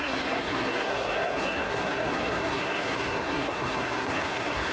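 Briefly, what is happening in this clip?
The last autorack freight cars roll past over a grade crossing with clattering wheel noise while the crossing bell rings.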